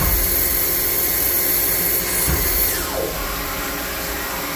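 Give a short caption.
Milling machine cutting an optic pocket for an RMR sight into a steel Glock 34 slide: the spindle gives a steady high whine with a few sharp clicks.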